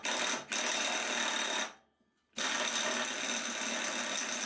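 Air impact wrench hammering on a mower-deck spindle pulley nut, in two long runs with a short pause about two seconds in. It is working loose a tight nut on a spindle with no blade on it to hold the shaft.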